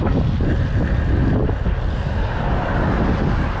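Steady low rushing of wind buffeting a bike-mounted action camera's microphone as a road bike is ridden at speed.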